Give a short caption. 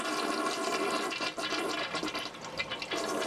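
A 1990s American Standard toilet being flushed.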